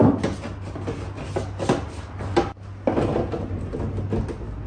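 A spoon knocking and scraping against a bowl and baking dish as pumpkin purée is spread over pasta: a few sharp taps in the first three seconds, then a stretch of scraping, over a steady low hum.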